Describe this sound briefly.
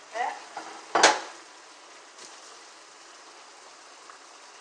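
Ground turkey and onions sizzling quietly in a frying pan.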